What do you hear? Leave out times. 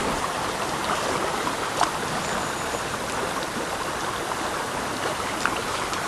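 Shallow river running over rocks in a riffle: a faint, steady rush of water, with a few soft knocks and, now and then, a faint high chirp.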